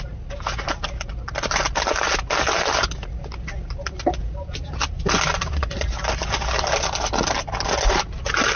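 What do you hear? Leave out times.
Paper rustling and crinkling as sheets and a card are handled and folded by hand, in irregular bursts with short pauses between.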